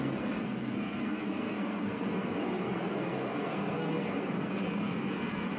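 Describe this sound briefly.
Motor-driven twin-turntable drawing machine running steadily: two turntables swing a pantograph linkage of flat slats that drags a pen across paper. The sound is a continuous mechanical running noise over a low steady hum.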